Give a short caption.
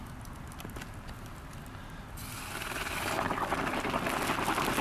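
Water in a plastic bucket boiling up hard as fire-heated quartzite cobbles go in.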